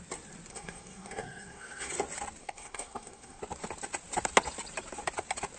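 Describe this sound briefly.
Hands kneading stiff flour dough in a stainless steel bowl: irregular slaps, knocks and sharp clicks of dough, hand and bowl.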